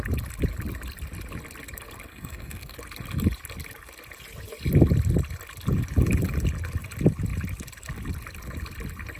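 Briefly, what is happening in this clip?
Water trickling steadily from a spring-fed fountain. Over it come irregular low bumps and rustles close to the microphone.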